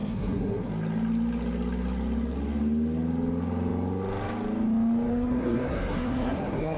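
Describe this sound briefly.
Toyota 4A-GE twin-cam four-cylinder with individual throttle bodies on a dyno pull.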